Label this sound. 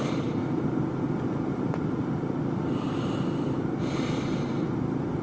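breathing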